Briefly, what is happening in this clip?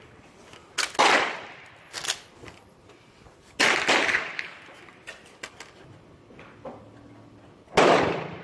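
Gunshots on a shooting range's firing line.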